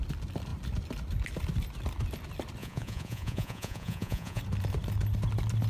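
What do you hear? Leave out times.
Hoofbeats of a shod two-year-old single-footing filly moving at a quick, even four-beat gait on arena dirt.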